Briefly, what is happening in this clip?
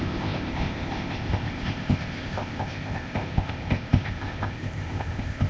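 Locomotive-hauled freight train with empty flat wagons approaching and passing.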